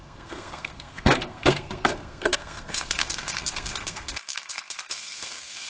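A BMX bike being handled and ridden off on a dirt path: knocks, sharp impacts and rattling, then fast fine clicking over a hiss. It cuts off suddenly near the end.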